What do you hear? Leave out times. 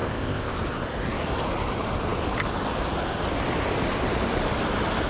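Rain-swollen water pouring through a lake spillway: a steady, even rush of churning water.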